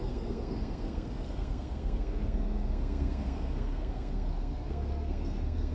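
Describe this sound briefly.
Hong Kong double-decker electric trams rolling along street tracks and drawing up at a stop, with a steady low rumble of wheels and motors over road traffic.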